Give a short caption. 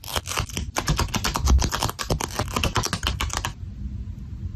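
Close-up handling of craft materials: a rapid run of sharp clicks and crackles as a clear plastic sleeve and a sticker sheet are handled and picked at with metal tweezers.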